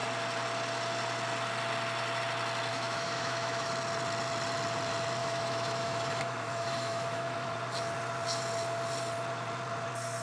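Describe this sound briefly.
Metal lathe running and a cutting tool turning the outside profile of a bronze hub blank: a steady motor whine and low hum under the hiss of the cut, which changes in tone a few times.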